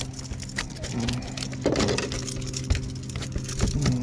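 A motor hums steadily at one pitch, with scattered sharp clicks and knocks of fishing tackle being handled and a louder knock about two seconds in.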